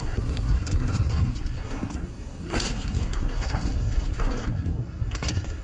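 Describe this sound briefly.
Mountain bike ridden fast down a rocky dirt trail: wind buffeting the camera microphone, tyres crunching over loose rock and gravel, and the bike rattling.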